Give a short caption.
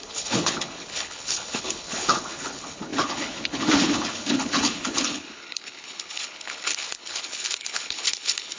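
A hatchet chopping into a fallen log.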